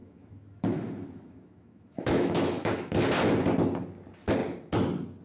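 Firecrackers going off on the ground: one sharp bang about a second in, then a rapid run of loud bangs and crackling for about two seconds, followed by two more single bangs.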